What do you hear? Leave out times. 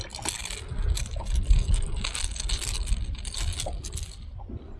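Fishing pliers and a lure's hooks clinking and rattling as the hooks are worked out of a golden perch's mouth in a landing net.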